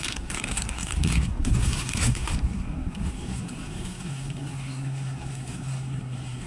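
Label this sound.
wrapping paper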